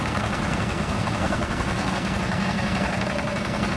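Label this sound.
tractor engine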